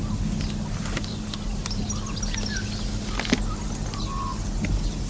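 Small birds chirping faintly, many short calls and little pitch glides, over a low steady hum, with a single sharp click about three seconds in.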